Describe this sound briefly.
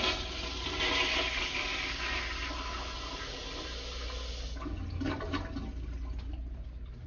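A 1988 Eljer Sanus 3.5-gallon toilet flushing through its flushometer valve.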